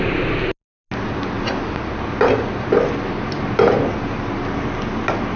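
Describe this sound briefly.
Steel ladle clinking and scraping against a kadai while stirring garlic and dried red chillies frying in oil: about seven sharp metallic knocks over a steady hiss.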